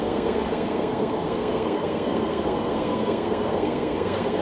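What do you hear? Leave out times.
London Underground Bakerloo line 1972 Stock tube train pulling away from a platform.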